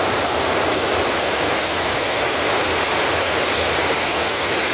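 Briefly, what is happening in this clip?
Mountain torrent cascading over boulders: a steady rush of white water.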